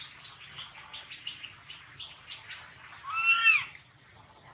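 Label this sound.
monkey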